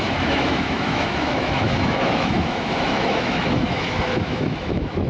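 Jet engines of an airliner on landing approach: a steady rushing roar, a little stronger around the middle.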